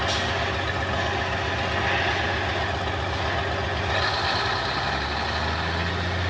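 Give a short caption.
Cummins 220 diesel in the upper of a Lima Model 65-T cable shovel working as a dragline, running steadily.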